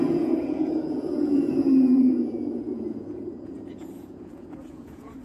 Soundscapes > Urban
final tram 11
finland, tram